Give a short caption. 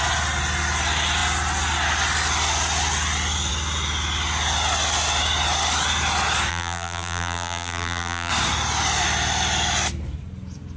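Pressure washer spraying snow foam through a foam cannon: a loud, steady spray hiss over the low hum of the running pump.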